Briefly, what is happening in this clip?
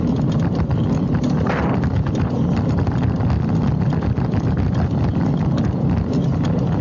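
Steady rumble of wind buffeting a handlebar-mounted action camera's microphone, with road noise from a road bike rolling on asphalt and scattered small clicks and rattles.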